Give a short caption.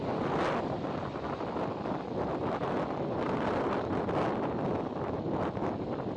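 Loud wind buffeting the microphone of a phone held out from a moving motorbike, a gusty rushing that rises and falls, caused by riding speed.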